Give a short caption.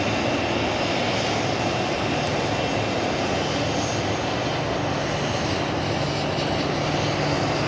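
A Boeing 737's twin CFM56 jet engines running at low taxi power: a steady rush with a faint whine.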